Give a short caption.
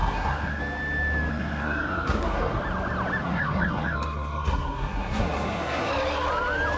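Police car sirens wailing and yelping.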